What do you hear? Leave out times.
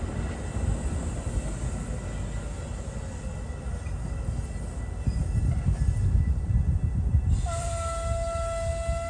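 Metra bilevel commuter train moving past the station platform with a steady low rumble.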